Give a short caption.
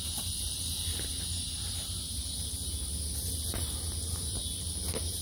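Steady high, even chirring of an insect chorus in the grass.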